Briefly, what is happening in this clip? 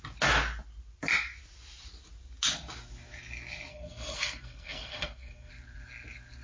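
Plastic measuring cup and gear handled on a wooden bench.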